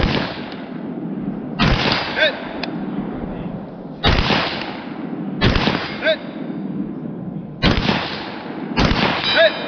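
M4-clone rifle firing six single shots at a deliberate pace, one to two seconds apart. Three of the shots are followed about half a second later by the short ring of a distant steel target being hit.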